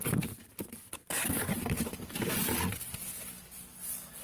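Box and packaging being opened by hand: rustling and handling noise with two sharp knocks, one just after the start and one about two seconds in.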